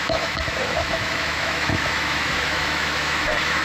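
Steady hiss and low hum of equipment and air handling in a ship's ROV control room, with two sharp clicks within the first second and a faint knock about two seconds in.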